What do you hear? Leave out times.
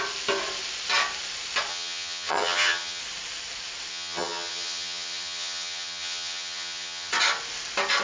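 Sliced deer heart sizzling steadily on a hot flat-top griddle.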